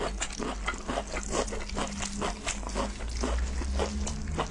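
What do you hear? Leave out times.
Close-up eating sounds of sauced honeycomb beef tripe: wet chewing and smacking with a rapid, continuous run of sticky clicks, along with the tripe being pulled apart by gloved hands.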